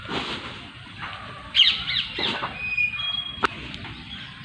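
Birds calling: a quick run of sharp chirps about one and a half seconds in, then two short clear whistled notes, with a single sharp click about three and a half seconds in.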